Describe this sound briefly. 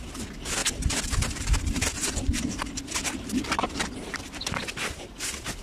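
Dry wood shavings rustling and crackling as they are poured from a plastic dustpan into a metal bucket and packed down by a gloved hand around a plastic pipe.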